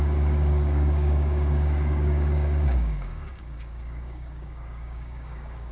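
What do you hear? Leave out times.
Canal boat diesel engine running steadily.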